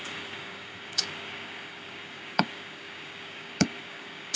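Four single computer mouse clicks about a second apart, over a faint steady hum.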